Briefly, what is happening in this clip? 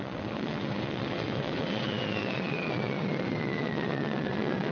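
Rocket launcher lifting off.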